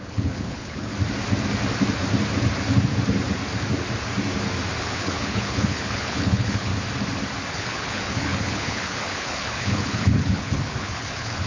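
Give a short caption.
Heavy tropical rain pouring steadily onto the ground and tree leaves.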